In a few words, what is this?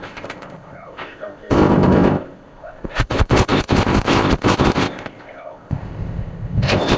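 grenade launcher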